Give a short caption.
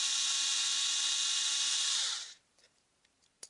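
Small electric screwdriver running steadily as it backs out the screws of a nitro engine's pull-start housing.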